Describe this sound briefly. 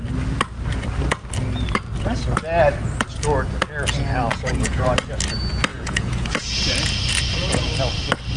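Carving hatchet (Gränsfors Large Carving Axe) chopping a green walnut ladle blank held upright on a wooden chopping stump.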